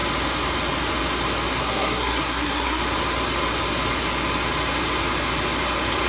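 1985 Volvo 240's dashboard blower fan blowing air through the vents: a steady rush of air with a low hum. Near the end the fan is switched up a setting and gets louder, the hum rising in pitch.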